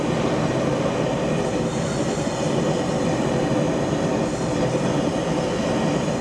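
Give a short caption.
Red-hot steel axe head quenched in a pan of oil for hardening: the oil sizzles and bubbles around the hot blade in a loud, steady hiss.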